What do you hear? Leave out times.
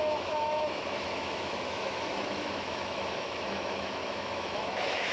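Metal-cutting band saw and workshop machinery running with a steady noise.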